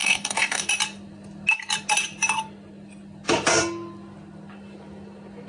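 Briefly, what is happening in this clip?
Metal spoon scraping and clinking against a yogurt cup and a stainless steel mixing bowl as yogurt is spooned into oil.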